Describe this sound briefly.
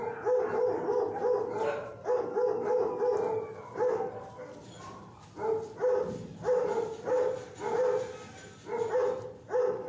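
Dogs barking over and over in a shelter kennel, in runs of sharp barks with short pauses between them.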